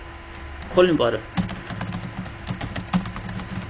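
Computer keyboard keys clicking in a quick run of typing, starting about one and a half seconds in and running to near the end.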